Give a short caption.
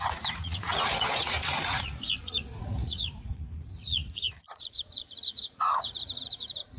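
Chicks peeping in quick, high, constant chirps, with a hen giving short clucks now and then.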